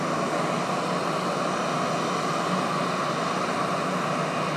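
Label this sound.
jet engine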